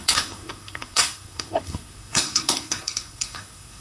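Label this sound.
DC motors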